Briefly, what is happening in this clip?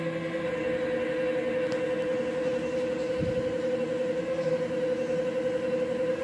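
Stepper motors of a CNC hot-wire foam cutter whining steadily as they drive the wire carriages, several steady tones held together.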